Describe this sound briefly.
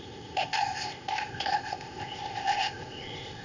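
Metal utensil scraping and clinking against the inside and rim of an open tin can of condensed milk, emptying it into a bowl.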